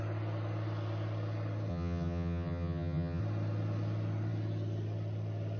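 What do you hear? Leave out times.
Farm tractor's diesel engine running at a steady speed, its pitch holding level throughout.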